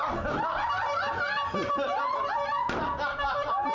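Excited voices and laughter, over a steady high tone in the background, with a single sharp thump about three seconds in.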